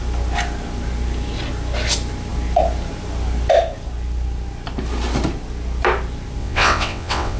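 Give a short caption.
Irregular metal clinks and knocks of a KitchenAid stand mixer's stainless steel bowl and attachments being handled, about a dozen strikes, over a steady low hum.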